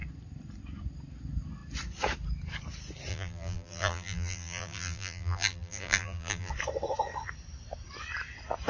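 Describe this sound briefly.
Crackling and rustling of dry leaf litter as a baby monkey scrambles through it.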